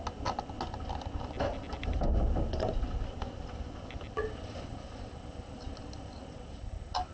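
Scattered small clicks and knocks of a screwdriver and small parts being handled on a work surface, with a heavier low thump about two and a half seconds in and a sharp click near the end.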